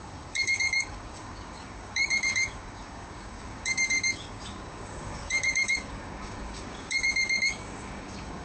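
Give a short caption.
Rainbow lorikeet calling over and over.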